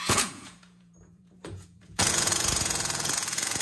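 Compact impact wrench hammering on the large rear axle hub nut of a Daihatsu Mira, trying to break the tight nut loose. A single knock comes near the start, and the rapid hammering starts about two seconds in and keeps going.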